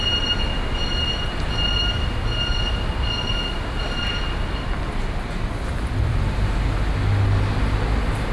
Shuangcheng Park, Taipei City - in the Park
in the Park, Environmental sounds, Traffic Sound, Motorcycle Sound, Pedestrian, Clammy cloudy, Binaural recordings, Zoom H4n+ Soundman OKM II
10 February 2014, 15:38